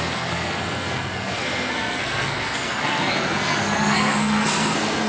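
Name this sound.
traffic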